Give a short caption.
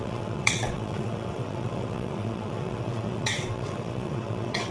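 Metal potato masher knocking against the inside of a pot while mashing cooked rice: about six sharp clacks at irregular intervals, over a steady low hum.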